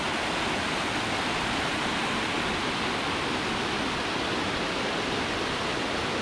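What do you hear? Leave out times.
A small waterfall, water rushing and splashing in a steady, even roar.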